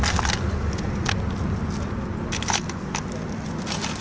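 Old metal skeleton keys and key rings clinking and jangling as a hand sorts through a box of them, with a handful of sharp separate clinks spread throughout.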